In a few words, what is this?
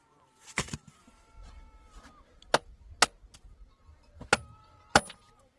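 hammer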